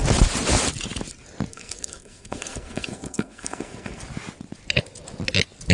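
Phone microphone rubbing and knocking against fabric as the phone is handled and covered: crinkly rustling and scuffing bursts, loudest in the first second and again near the end.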